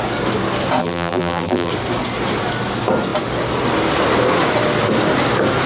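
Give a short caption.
Kitchen knife chopping through sundae (Korean blood sausage) and knocking on a cutting board.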